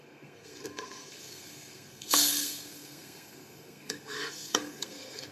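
Metal spoon stirring raw chicken pieces into hot oil and spices in a pressure-cooker pot. About two seconds in there is a loud, brief burst of sizzling and scraping, and near the end the spoon clinks sharply against the pot three times.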